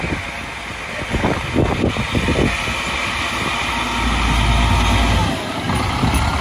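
Harz narrow-gauge diesel railcar passing close by, its engine running with a low rumble that swells for a second or so as it goes past. A few knocks come about one and a half seconds in.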